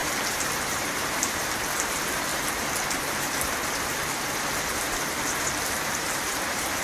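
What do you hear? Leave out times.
Steady rain falling: an even hiss with the fine patter of scattered drops.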